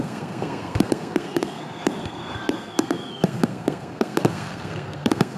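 Aerial fireworks shells bursting in rapid, irregular succession: many sharp bangs, several close together, over a continuous background rumble and hiss.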